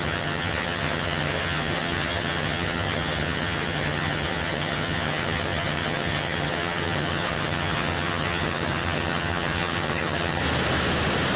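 Steady rain falling, an even hiss, with one faint tick near the end.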